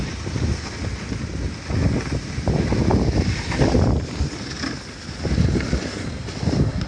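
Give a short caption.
Dog sled runners sliding over snow, with an uneven rumble and a hiss, and wind buffeting the microphone.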